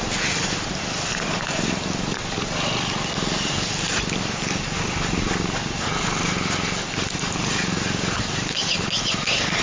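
Domestic cat purring steadily close to the microphone while being groomed with a rubber brush. Now and then there are short scratchy strokes of the brush through its fur, most clearly about eight and a half seconds in.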